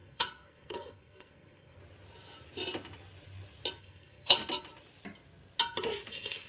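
Metal spoon stirring and turning cooked rice in a steel pot, with scattered clinks and scrapes of spoon against the pot's side.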